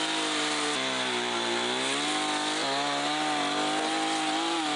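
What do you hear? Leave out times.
Two-stroke gasoline chainsaw running at high revs while cutting into a ballistic gel dummy. Its pitch dips and recovers several times as it cuts.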